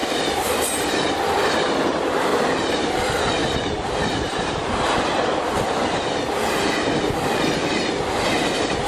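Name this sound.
passenger train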